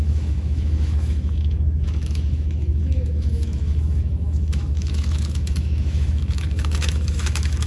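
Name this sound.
paper wrapper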